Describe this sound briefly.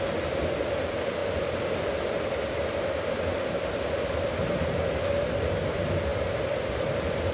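Steady rain falling on corrugated-metal roofing and wet brick paving, an even unbroken hiss.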